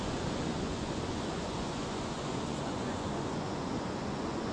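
Steady rush of surf breaking on the beach, with wind buffeting the microphone.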